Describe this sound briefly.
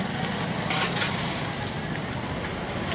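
Busy street with motorbike and car engines running close by, a steady low hum under the mixed voices of people around.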